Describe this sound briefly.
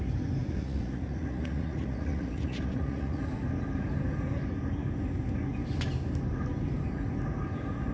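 Steady low outdoor rumble.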